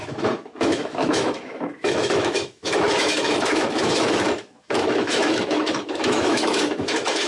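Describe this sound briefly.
Rummaging through tools and clamps in a plastic tub.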